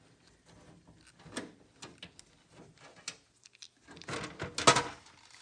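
Clicks, taps and knocks of hands handling a PC case and its power-supply cables, with a louder clatter of knocks about four to five seconds in.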